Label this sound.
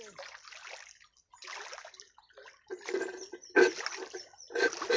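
water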